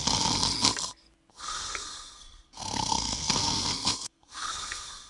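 Snoring: two full snores, each a long rasping breath in followed by a long breath out, each breath about a second and a half.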